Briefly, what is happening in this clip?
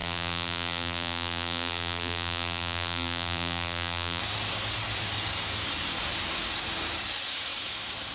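Small steam tank locomotive moving slowly with its cylinder drain cocks open, venting steam.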